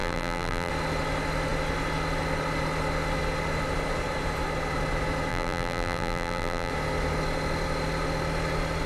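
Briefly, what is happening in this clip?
Honda CRF250 Rally motorcycle's single-cylinder engine running at a steady cruising pitch, under a constant rush of wind and road noise.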